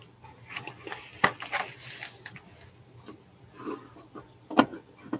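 A hardcover picture book being handled: paper rustling as the last page is turned and the book is closed and turned over, with a few light taps and a sharp knock about four and a half seconds in as the book is laid flat.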